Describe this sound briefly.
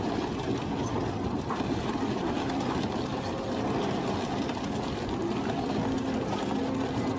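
Twin-shaft scrap shredder running, its toothed cutter discs grinding and crunching a tangle of scrap metal and wiring: a steady machine drone with a low hum and a few sharp cracks as pieces break.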